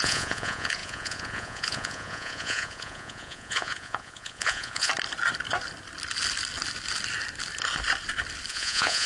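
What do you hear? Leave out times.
Ice axe picks and crampons striking and kicking into snow-covered waterfall ice: an irregular string of sharp hits and crunches, over a steady rustling hiss that swells and fades several times.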